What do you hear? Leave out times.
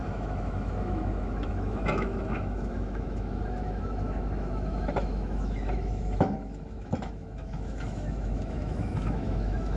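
Tata Hitachi 120 excavator's diesel engine running steadily under working load, with several sharp knocks and clatters as the bucket works and murrum is tipped into the steel body of the tipper truck.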